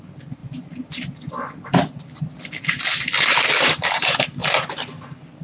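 Hockey trading cards being handled: a sharp tap about two seconds in, then about two seconds of papery rustling and tearing-like scraping as cards slide against each other or a pack is handled.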